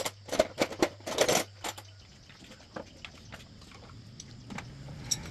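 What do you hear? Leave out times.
Steel tire-changing tools and rim clinking and knocking in a quick string of sharp metallic hits.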